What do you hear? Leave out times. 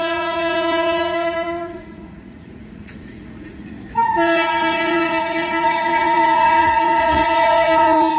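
A WAP5 electric locomotive's horn sounds two long blasts as it approaches.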